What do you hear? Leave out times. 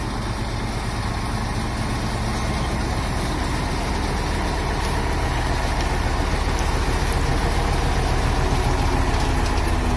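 Loaded Mitsubishi Fuso dump truck's diesel engine running as the truck drives slowly past.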